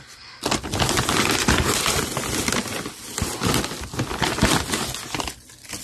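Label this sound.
hay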